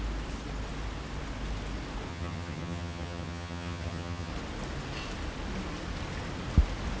Pontinha, Portugal - Thunderstorm in a street alley
Recorded in a H6 Zoom recorder
NTG-3 Rhode mic with rhode suspension and windshield.
The end of a passing thunderstorm in an alley on the suburbs of Lisbon